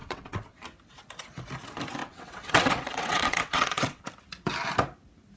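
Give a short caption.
Clear plastic wrapping and a plastic tray from a diecast model airliner's box being handled.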